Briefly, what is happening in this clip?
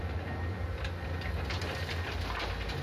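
Komatsu PC200 hydraulic excavator's diesel engine running steadily as it works.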